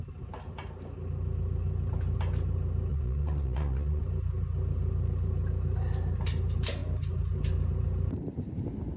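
A machine's engine running steadily, rising in level about a second in and cutting out near the end. Occasional sharp metal clinks come from a socket wrench on bolts in a steel base plate.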